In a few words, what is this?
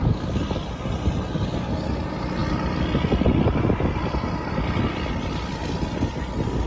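boat engine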